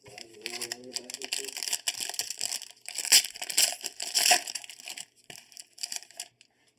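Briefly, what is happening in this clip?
A trading-card pack's wrapper torn open and crinkled by hand.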